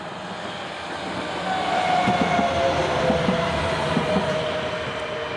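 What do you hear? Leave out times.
A Düwag articulated tram passing close by on street track: wheels running on the rails with whining tones that slide slowly down in pitch, loudest as it goes past.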